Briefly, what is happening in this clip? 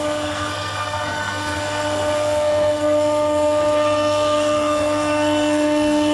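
Automatic-tool-change spindle of a CNC router running with a steady whine while its bit carves a wood panel, with the noise of the cut under it.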